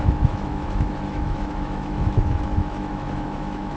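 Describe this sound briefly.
Daikin inverter split-system outdoor unit running with its service cover off: the compressor and condenser fan make a steady hum with a held whine over it, and there are irregular low thumps.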